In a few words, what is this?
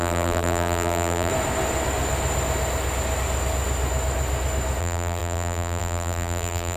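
train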